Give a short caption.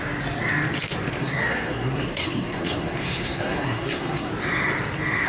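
Close-up eating sounds: chewing and wet mouth noises with a few sharp smacking clicks, while fingers mix rice and curry on a steel plate.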